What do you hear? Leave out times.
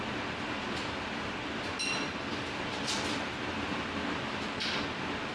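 Sharp metallic clicks and knocks, four or five of them, from a Cinemeccanica Victoria 5 35mm cinema projector being handled at its controls and mechanism.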